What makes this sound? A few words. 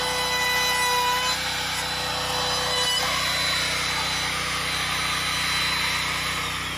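router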